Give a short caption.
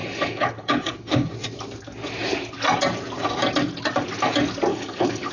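Irregular metallic clicks, clinks and scrapes of a flare nut wrench working on the transmission cooler line fittings at the radiator of a 1986 Chevrolet C10.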